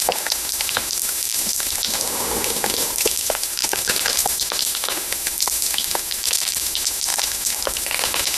Sound effects > Objects / House appliances
Ice Cubes Melting in Plastic Cup - Contact Mic
Recorded with a Metal Marshmallow Roaster + Morsel contact mic into a Tascam X6 Portacapture. I stuck the mic onto a plastic cup of warm water with a handful of ice cubes melting in it and cranked the gain way up to where even lightly touching the cup could make it clip. Processed with Ableton Live and RX 11 to help it sound a bit cleaner and normalize the volume.